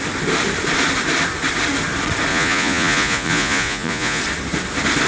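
Bean bag filling rustling and crunching in irregular surges as a small dog shifts and digs about on it to settle.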